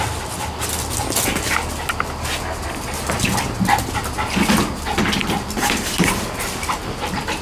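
Golden retriever puppy splashing about in a shallow plastic paddling pool, with quick, irregular slaps of water and short dog sounds among them.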